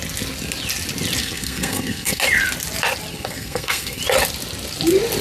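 Metal spoon stirring diced potatoes and chorizo in a clay cazuela, scraping and clicking sharply against the pot several times, over a faint steady sizzle of frying.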